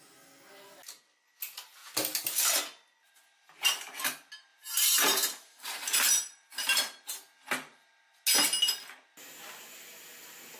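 Scrap metal pieces, brass fittings and pipe offcuts, clanking and clinking against each other in a wooden crate as a gloved hand rummages through them: a string of about eight separate clatters.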